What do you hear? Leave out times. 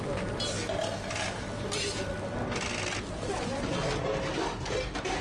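Kitchen clatter: metal spatulas, tongs and knives clink and scrape against crêpe griddles and steel food containers in scattered knocks, over a steady low hum.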